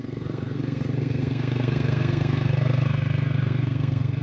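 A vehicle engine running with a fast, even pulsing beat. It grows louder to a peak about two and a half seconds in and then fades, as a vehicle passing close by would.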